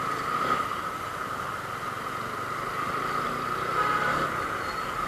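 Exhaust of a TVS Apache RTR 160 4V single-cylinder motorcycle running steadily while riding in traffic. It carries an abnormal exhaust sound that the owner puts down to the muffler inside the silencer being broken and vibrating.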